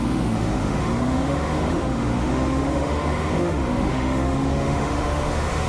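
Motorcycle engine at full throttle in a drag race, heard from on the bike: revs climb steadily and drop sharply at each upshift, three times about two seconds apart, over a steady rushing noise.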